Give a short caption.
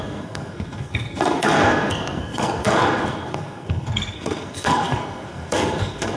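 Squash rally on a glass court.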